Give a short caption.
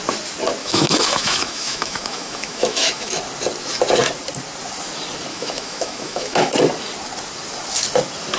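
Hands handling the acrylic panel and plastic base of a 3D illusion LED lamp: scattered clicks, taps and short scrapes in irregular clusters.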